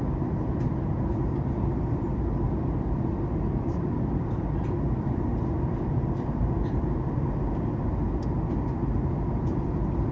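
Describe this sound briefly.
Steady cabin noise of a Boeing 737 MAX 8 airliner on descent: an even low rumble of engines and airflow with a faint steady tone above it.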